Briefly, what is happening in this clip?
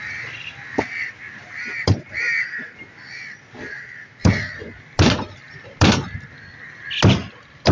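Heavy butcher's cleaver chopping into the bone of a skinned bovine head on a wooden block: about a dozen hard strikes in two irregular runs. Crows caw repeatedly in the background.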